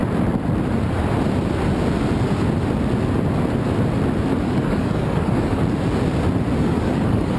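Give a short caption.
Steady rush of wind buffeting the microphone of a camera carried down a ski run at speed, mixed with the hiss and scrape of skis running over groomed snow.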